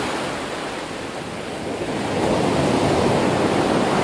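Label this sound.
ocean waves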